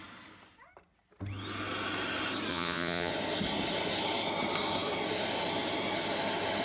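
A vacuum cleaner's hose nozzle sucking dirt out of the opened dust bin of an iRobot Roomba 871 robot vacuum: a steady rush of air over a low motor hum, with a faint high whistle. It starts about a second in and cuts off abruptly near the end.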